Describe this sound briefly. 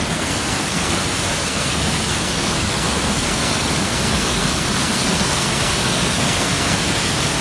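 Waterfall and stream cascades.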